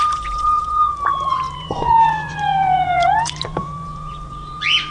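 A wailing siren sound playing from a Poweradd waterproof Bluetooth speaker sitting in a bowl of water. The tone holds high, falls slowly, sweeps back up about three seconds in, then starts to fall again near the end, with a few water drips and splashes over it.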